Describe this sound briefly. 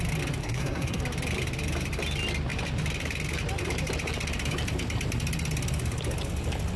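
Bicycle being ridden: a rapid fine ticking over a low wind rumble on the microphone.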